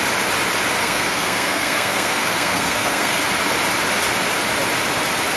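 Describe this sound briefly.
Heavy rain falling steadily, with runoff pouring off the roof eaves.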